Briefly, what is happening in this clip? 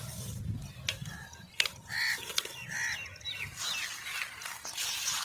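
Birds calling.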